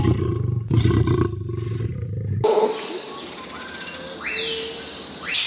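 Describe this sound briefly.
A cut-together series of wild animal sounds.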